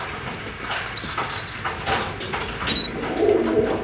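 Racing pigeons cooing: a low, warbling coo starts about three and a half seconds in. Before it come a few short, faint high chirps and light taps.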